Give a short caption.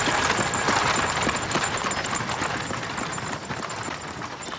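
Horse-drawn carriage passing.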